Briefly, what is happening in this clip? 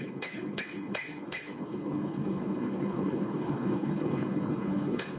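Hand hammer forging a hot 1095 steel knife blade on an anvil.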